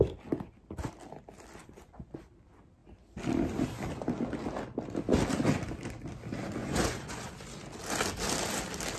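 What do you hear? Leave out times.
Tissue paper crinkling and rustling as it is unfolded from around a pair of shoes in a shoebox.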